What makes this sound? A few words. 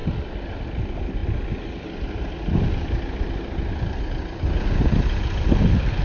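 wind noise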